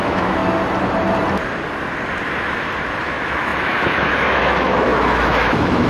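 Street traffic noise with a car passing: the noise swells for a couple of seconds, then cuts off suddenly near the end. A faint steady hum sits under the first second and a half.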